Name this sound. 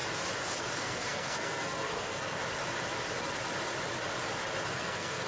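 range hood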